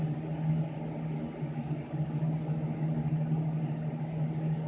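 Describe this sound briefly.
A steady low mechanical hum, running unchanged throughout.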